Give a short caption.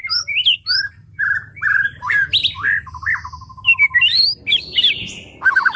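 White-rumped shama (murai batu) singing.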